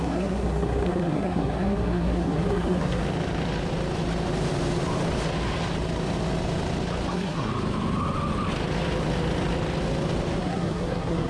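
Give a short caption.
Racing engine running hard through a lap, its pitch rising and falling as it accelerates and eases off.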